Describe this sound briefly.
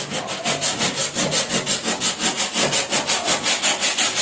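Hand saw cutting a PVC drain pipe.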